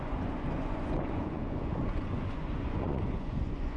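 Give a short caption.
A vehicle in motion: a steady low rumble with a constant hum and occasional light clicks.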